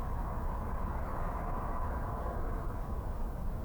Recordings in the Garage, Malvern, Worcestershire, UK - Owls in the night
Last night at 01.34 owls are nearby and one flies into the birch tree about 8 metres from the recorder.
MixPre 6 II with 2 Sennheiser MKH 8020s